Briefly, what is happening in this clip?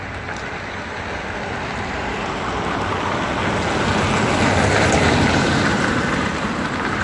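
Steady patter and splash of thaw meltwater dripping onto a wet pavement.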